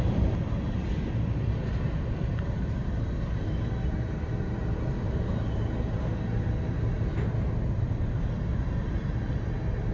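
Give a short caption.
Covered hopper cars of a freight train rolling past close by: a loud, steady rumble of steel wheels on rail.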